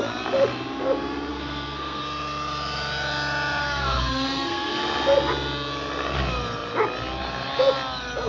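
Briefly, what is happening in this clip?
Nitro-engined RC helicopter flying, the whine of its engine and rotor rising and falling in pitch as it manoeuvres. Short sharp sounds recur throughout, often two or three close together.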